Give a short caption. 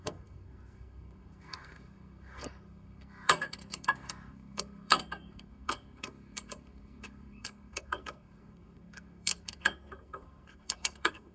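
Small ratchet wrench clicking in short irregular runs, with light metal taps, as the mounting bolt of an air horn compressor is tightened onto a motorcycle bracket.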